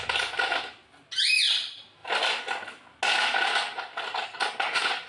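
Loose slate pencils clattering against each other and a plastic plate as hands sort through the pile, in three bursts of rapid clicking. About one and a half seconds in, a brief high squeak rises and falls.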